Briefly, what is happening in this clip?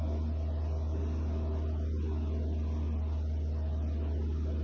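Van's RV-6A light aircraft's piston engine and propeller droning steadily in cruise, heard from inside the cockpit as a low, even hum.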